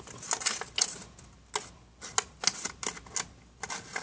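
Paper being handled: irregular crisp rustles and small sharp clicks as a cut paper piece is fitted into a small paper envelope.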